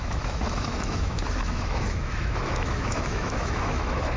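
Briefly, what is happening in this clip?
Downhill mountain bike at race speed on a dirt track: a steady rush of wind and tyre noise with frequent knocks and rattles over bumps.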